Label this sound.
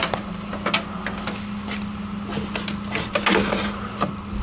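machine door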